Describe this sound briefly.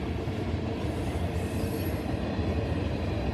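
Freight cars of a mixed freight train, tank cars and boxcars, rolling past at speed: a steady rumble of steel wheels on rail with clickety-clack at the rail joints.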